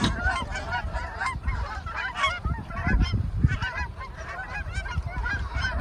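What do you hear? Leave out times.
A flock of Canada geese honking in a dense, continuous chorus of overlapping calls as birds circle and land among others already on the ground.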